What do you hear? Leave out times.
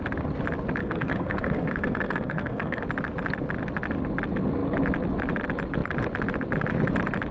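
Trek Elite 8.6 mountain bike ridden over a leaf-covered forest trail, heard from a camera on the bike: tyres rolling on dirt and leaves, constant rattling and knocking of the bike and camera mount, and wind on the microphone.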